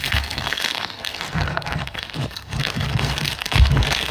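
A blind-box package being torn open by hand: irregular crinkling, crackling and rustling of packaging, with handling knocks. One louder knock comes shortly before the end.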